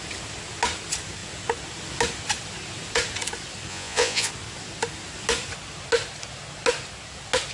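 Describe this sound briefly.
Machete blade chopping into a fresh log to hollow out a wooden water trough.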